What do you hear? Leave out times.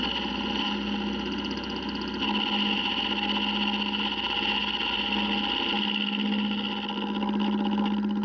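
Vertical milling machine running with an end mill cutting into a steel exhaust flange plate: a steady high whine and lower hum from the spindle and the cut.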